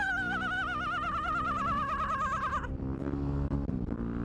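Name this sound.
voice, motorcycle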